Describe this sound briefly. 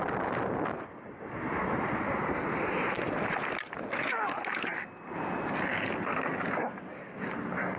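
Steady rolling noise of wheels on the road.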